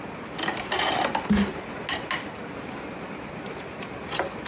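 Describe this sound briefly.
Hand-work noises on a mandolin body: scattered small clicks, taps and rustles as masking tape and a plastic binding strip are handled.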